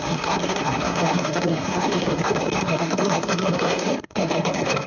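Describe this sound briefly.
Hacksaw cutting the steel arm of a vertical toggle hold-down clamp, in steady back-and-forth strokes.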